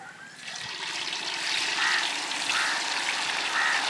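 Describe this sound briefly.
Marinated chicken pieces dropped by hand into hot oil in a kadai, the oil sizzling.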